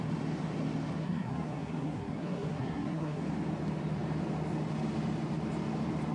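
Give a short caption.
Boat engines droning steadily with a low, even hum as vessels pass on the water.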